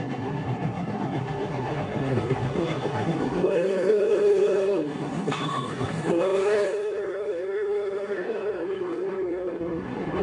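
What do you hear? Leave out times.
New Hope and Ivyland Railroad steam locomotive No. 40's chime whistle sounding a chord in four blasts.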